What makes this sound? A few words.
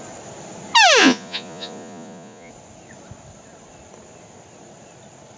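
hunting call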